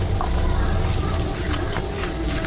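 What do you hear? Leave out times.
A hand mixing thick urad dal vada batter with chopped onion, green chilli and curry leaves in a steel bowl: soft squishing and scraping against the bowl.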